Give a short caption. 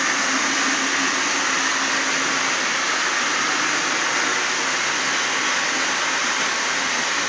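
Single-disc rotary floor scrubber running steadily, its pad scrubbing wet ceramic tile: a constant motor hum under an even scrubbing hiss.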